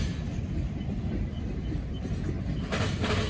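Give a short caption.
Norfolk Southern Triple Crown RoadRailer intermodal train rolling past at a steady pace.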